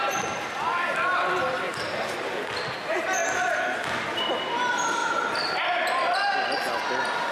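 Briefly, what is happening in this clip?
Basketball bouncing on a hardwood gym floor during play, with overlapping voices of players, coaches and spectators echoing in the large hall.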